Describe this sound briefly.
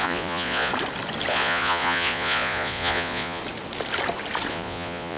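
Water splashing and sloshing in irregular bursts as a hooked trout thrashes at the surface near the bank and is brought into a landing net.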